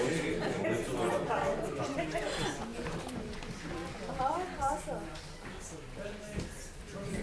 Norshen, Arménie - The train in Armenia, between Gyumri to Norshen
A trip made in train between Gyumri station to Erevan station. The train in Armenia is old and absolutely not reliable ; the marshrutni minibuses are faster and better. It was an interesting manner to travel to see how it works into an Armenian train. It's slow and uncomfortable. People are incoming, and after 8 minutes, the travel begins. Whole transport to Erevan need 3 hours. This recording stops in Norshen.